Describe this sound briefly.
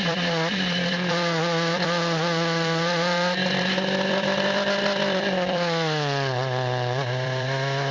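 Onboard sound of an Elan DP-02 prototype race car's Mazda four-cylinder engine at racing revs.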